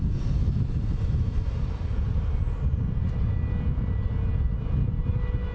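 NSB El 18 electric locomotive hauling passenger coaches slowly toward the listener: a steady low rumble, with a brief high falling whistle about two seconds in and a steady high whine that comes up about halfway through.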